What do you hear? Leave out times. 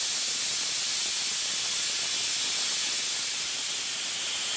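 Kjellberg CNC plasma torch cutting through thick metal plate: a loud, steady hiss from the arc and its gas jet.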